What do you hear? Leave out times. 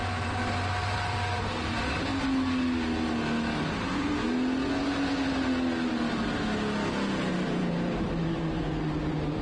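Chevrolet Opala 250's straight-six race engine heard from inside the cockpit, working hard on track.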